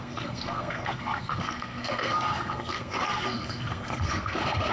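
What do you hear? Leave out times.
Plastic parcel wrapping crinkling and rustling in irregular short crackles as it is handled and slit open with a small blade.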